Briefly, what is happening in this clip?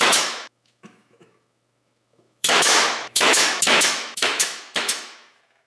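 Pneumatic SENCO brad nailer firing nails into a glued wooden frame.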